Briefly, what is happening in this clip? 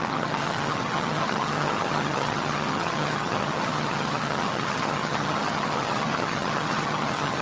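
Electric fan running steadily.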